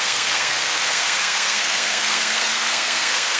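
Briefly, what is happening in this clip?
Thunderstorm rain falling steadily on trees and garden: an even hiss.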